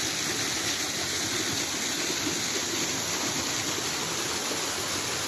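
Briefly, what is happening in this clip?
Small waterfall pouring down a rock face and splashing onto the rocks below: a steady rush of falling water.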